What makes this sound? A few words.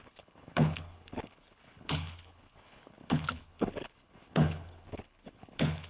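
axe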